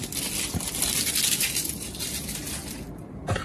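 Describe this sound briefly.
Packaging rustling, crinkling and tearing as a small blank notebook is worked out of its freshly cut wrapper.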